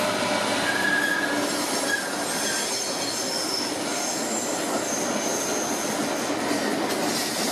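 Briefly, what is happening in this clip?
Freight train of loaded stone wagons hauled by a Class 66 diesel locomotive rolling past. The wagon wheels clatter over the pointwork and squeal in thin high tones.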